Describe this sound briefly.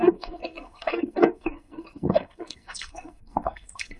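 Close-miked chewing of pork and kimchi from a bowl of spicy meat gukbap: wet, crunchy mouth sounds with many small clicks.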